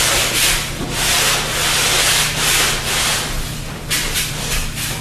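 80-grit sandpaper rasping over a wood-strip kayak deck in repeated back-and-forth strokes, about two a second.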